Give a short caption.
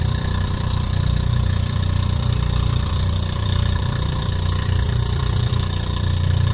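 Engine of a motorized outrigger boat (bangka) running steadily under way, a low continuous drone.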